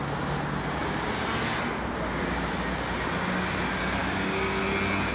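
Steady hum of road traffic, a wash of engine and tyre noise.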